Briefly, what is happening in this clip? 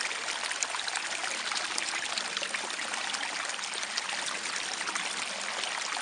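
Small meadow brook flowing steadily, water trickling and splashing over a small drop close by.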